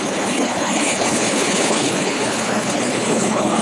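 Range Rover's engine running under load as it tries to pull out of wet sand, blended with a steady rush of surf and wind; a faint high whine rises slowly.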